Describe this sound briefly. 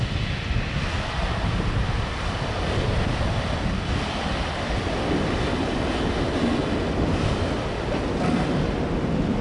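Automatic train washer working on a Keikyu electric train: a steady rushing noise of spraying water and scrubbing brushes.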